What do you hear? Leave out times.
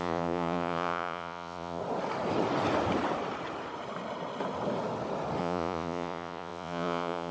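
Small waves of Lake Superior washing up on a cobble beach.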